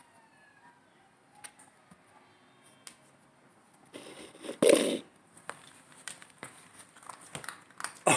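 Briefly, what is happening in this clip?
A clear plastic container scraping and knocking on a wooden floor as a Border Collie puppy paws and noses at it to get a treat underneath, in several short bursts with pauses between.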